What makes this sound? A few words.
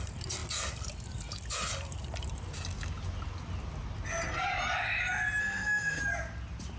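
rooster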